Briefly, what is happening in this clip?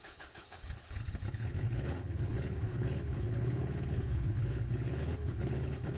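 A 1991 Subaru Loyale's flat-four engine cold-started after sitting a long while.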